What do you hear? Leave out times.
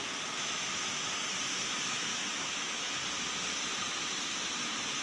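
Steady rushing of water pouring over a reservoir weir's overflow crest, an even hiss with no break.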